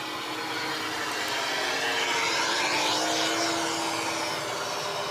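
Radio-controlled FMS P-40B warbird flying past overhead: its electric motor and propeller together with the onboard sound system's simulated piston-engine sound. It grows louder to a peak about three seconds in, then eases off as the plane passes.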